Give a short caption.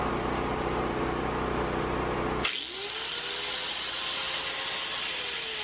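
A corded angle grinder running on generator power to test a new outlet.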